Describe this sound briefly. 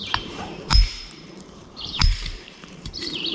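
A hammer tapping on the chisel end of a brick hammer set on a geode: about four light metal-on-metal clinks, each with a short ring, struck to crack the geode open.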